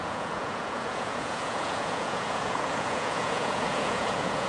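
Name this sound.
surf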